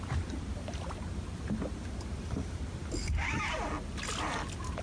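Water sloshing against the hull of a small fishing boat over a steady low rumble, with one louder splash and thump a little past three seconds in.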